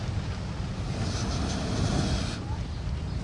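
A person blowing long breaths onto a small wood fire under a clay cooking pot to get it burning, one blow about every two seconds. There is a low steady wind rumble on the microphone.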